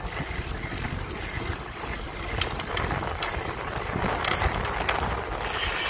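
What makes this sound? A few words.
bicycle freewheel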